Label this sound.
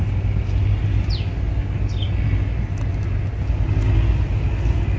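bird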